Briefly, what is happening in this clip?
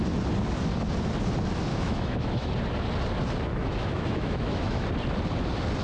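Heavy wind rush buffeting the rider's microphone on a moving motorcycle, with engine and road noise underneath, steady throughout.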